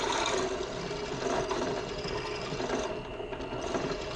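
Benchtop drill press running, its bit cutting into 1/8-inch flat steel bar. The harsh cutting noise eases about half a second in, leaving the motor running steadily with a thin whine.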